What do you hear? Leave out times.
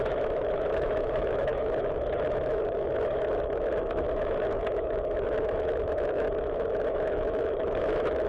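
Loud, steady wind rush and riding noise on a bicycle-mounted action camera's microphone, an unbroken hum-like roar with no separate events.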